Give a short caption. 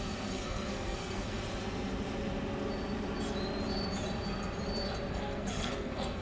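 Hydraulic demolition excavators, one a John Deere, running steadily under load while tearing into a steel-framed building.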